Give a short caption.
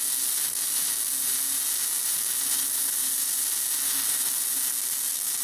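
Electric arc welding on a steel tube: a continuous, steady crackling hiss as one long bead is run along the seam.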